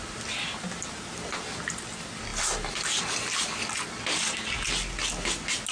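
A man chewing a mouthful of ramen noodles close to the microphone, with wet mouth clicks and smacks. The clicks are sparse at first and come thick and fast from about two and a half seconds in.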